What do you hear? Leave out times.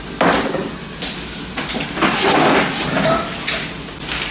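Kitchen handling sounds.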